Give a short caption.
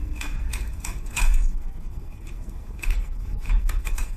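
Small screwdriver tightening the retaining screws of a cable connector plugged into an adapter: a run of irregular light clicks and ticks.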